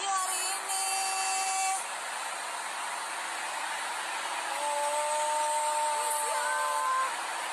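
Busy city street noise of traffic, with long steady car-horn tones: one held for about a second and a half soon after the start, and several overlapping ones in the last three seconds. The sound cuts out completely for about half a second right at the start.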